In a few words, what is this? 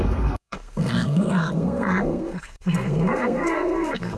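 cat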